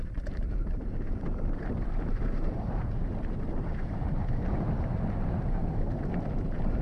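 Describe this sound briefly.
Wind buffeting the microphone over the clatter of an Upland hardtail mountain bike descending rocky ground at speed, with repeated knocks and rattles from the unsuspended rear end.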